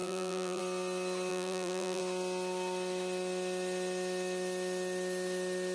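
CNC aluminium profile machining center's spindle running an end mill through aluminium, a steady whine over the hiss of the cut. Near the end the sound dips briefly and the whine shifts slightly.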